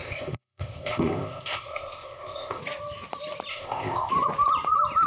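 Farmyard animal sounds: a run of short, evenly repeated chirping calls, and from about a second in a thin steady whistle-like tone that rises slightly and gets louder toward the end. A sharp knock sounds about a second in, and the sound cuts out briefly twice.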